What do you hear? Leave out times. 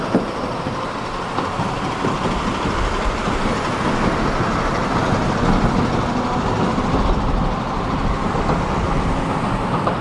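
Electric tram running on its rails, heard from inside the car: a heavy low rumble from the wheels with a thin high whine from the drive that slowly falls in pitch.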